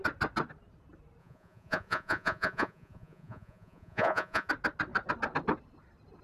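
Wood chisel driven by a mallet into a wooden block: quick, sharp knocks about six a second, in three bursts separated by short pauses, plus two more knocks near the end.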